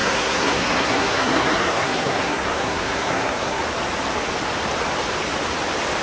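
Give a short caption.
Sea surf.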